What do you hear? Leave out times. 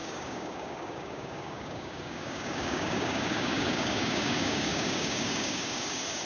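Sea waves breaking and washing over a round-pebble beach, the surf rising and falling in three swells.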